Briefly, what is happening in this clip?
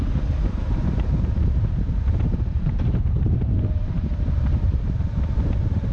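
BMW R1150GS boxer-twin motorcycle riding at steady speed, buried under heavy wind buffeting on the microphone. Its faint engine note drifts slowly down and back up in pitch.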